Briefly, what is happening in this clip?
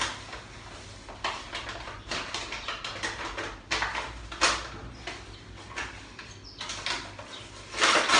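Paper bag of corn flour rustling and crinkling in irregular bursts as it is handled and shaken over a plastic bowl.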